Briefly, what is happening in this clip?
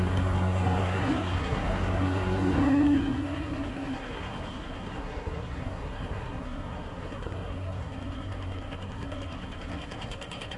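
City street traffic.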